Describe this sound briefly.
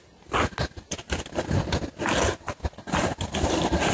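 Irregular crunching footsteps on dry grass and leaves.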